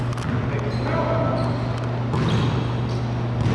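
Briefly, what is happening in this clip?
A basketball bouncing a few times on a hardwood gym floor, each bounce a sharp knock.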